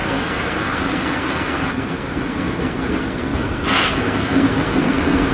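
Steady rain, with the low steady hum of an approaching freight locomotive's diesel engine setting in about one and a half seconds in and growing slightly. A short hiss comes about three and a half seconds in.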